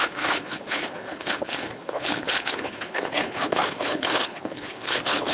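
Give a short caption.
Quick back-and-forth rubbing strokes of a hand-held abrasive against the rim of a segmented wooden bowl blank, evening out the surface and its fuzzy torn grain. A faint low hum runs underneath.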